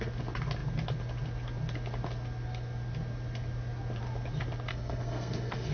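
Computer keyboard keys clicking faintly and irregularly as two short words are typed, with a sharper click near the end, over a steady low hum.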